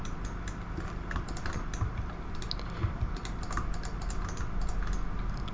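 Computer keyboard keys and mouse buttons clicking in short, irregular taps, several a second, as shortcuts are pressed and mesh elements are selected while modeling in Blender.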